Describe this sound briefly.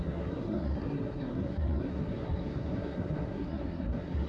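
Road and engine noise inside a moving car at cruising speed.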